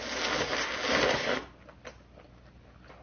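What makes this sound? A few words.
noodle slurping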